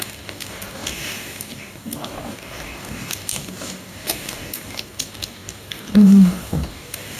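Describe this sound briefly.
Baby grey squirrel nibbling and chewing a piece of cake: a quick, irregular run of tiny sharp clicks and crunches from its teeth.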